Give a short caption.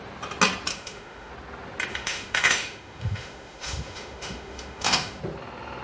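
Metal hand tools clinking and knocking against each other and on metal, about eight sharp strikes at irregular intervals, over a steady faint hum.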